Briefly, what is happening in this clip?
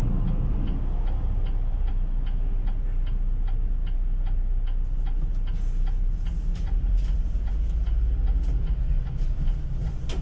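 City bus running during a ride, a steady low engine and road rumble.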